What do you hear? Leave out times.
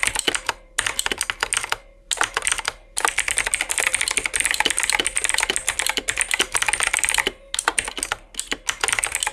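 Typing on a cheap full-size mechanical keyboard with unbranded clicky blue switches in a thin, hollow all-plastic case: fast, continuous clicking broken by a few short pauses. It is very loud, with a hollow, pingy ring from the case and springs.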